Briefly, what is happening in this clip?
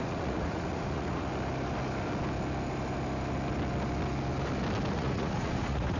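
Motorcycle with sidecar running along at road speed, its engine a steady low drone under heavy wind rush on the microphone.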